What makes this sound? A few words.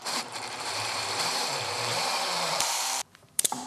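cordless drill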